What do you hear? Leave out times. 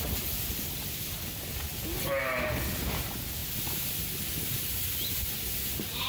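Sheep bleating.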